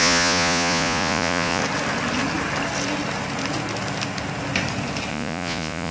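Semolina-and-yogurt chilla batter sizzling in hot oil in a frying pan, the sizzle slowly fading as it is spread. A couple of light clicks of the steel ladle on the pan come near the end.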